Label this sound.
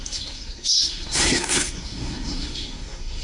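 bird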